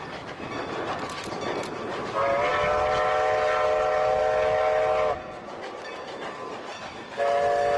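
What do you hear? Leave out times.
Steam locomotive's chime whistle sounding three long multi-note blasts with a brief toot before the last, the long-long-short-long grade-crossing signal, as the engine works past with its train.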